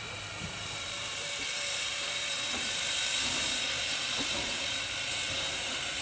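Reading & Northern 425, a 4-6-2 Pacific steam locomotive, hissing steam steadily, growing louder over the first three seconds, with a faint steady high whine underneath.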